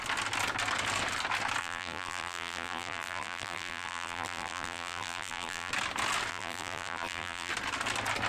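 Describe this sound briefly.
Electric cement mixer turning, with gravel and stone tumbling inside the steel drum as a loud, steady, dense rattle over the low hum of the motor.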